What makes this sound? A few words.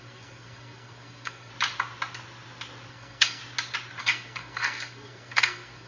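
drum hardware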